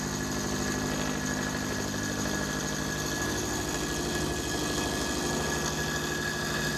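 Milling machine running as an end mill cuts across the top of a welded steel tube: a steady machine hum with a high whine, stopping abruptly at the very end.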